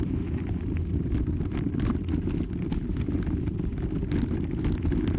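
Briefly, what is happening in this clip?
Low, rumbling wind and handling noise on a small camera's microphone as it is carried along, with scattered clicks and knocks throughout.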